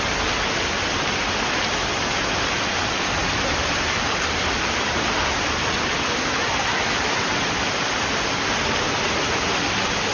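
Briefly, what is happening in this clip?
Steady rushing and splashing of water from the marble fountain's jets falling into its basin, mixed with falling rain.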